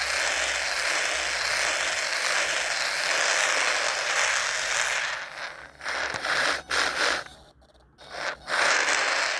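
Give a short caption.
Turbo Racing C64 1:76 micro RC drift car driving and drifting on a laminate floor: its tiny electric motor and gears whir and rattle while its hard drift tyres scrape and slide.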